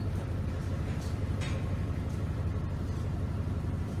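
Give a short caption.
Diesel locomotive engines running steadily as the locomotives and a string of covered hopper cars move slowly.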